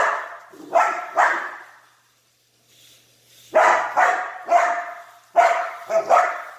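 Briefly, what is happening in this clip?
Aussiedoodle barking in play, about a dozen short sharp barks in quick bursts of two to four with brief pauses between them.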